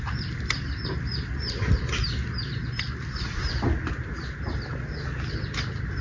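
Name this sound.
bird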